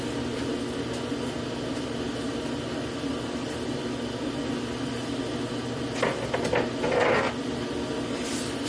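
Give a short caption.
Food processor motor running steadily while shredding Brussels sprouts.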